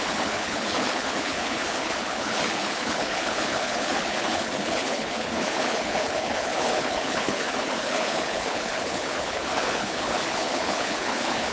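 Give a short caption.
Lionel and Williams O scale toy trains running on tinplate tubular track: a steady rushing rattle of metal wheels on the tin rails and the locomotive motors, with no breaks.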